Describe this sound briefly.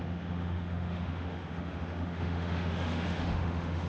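Wind noise on the microphone and water moving around a sea kayak drifting in the tide.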